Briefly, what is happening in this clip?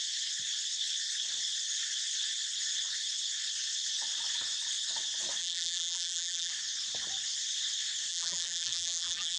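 Steady, high-pitched insect chorus droning on without a break, with a few faint short taps and rustles here and there.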